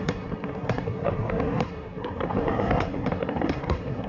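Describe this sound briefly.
Professional fireworks display: aerial shells bursting over a dense, rolling rumble.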